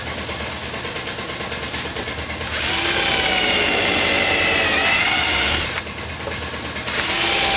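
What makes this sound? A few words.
power drill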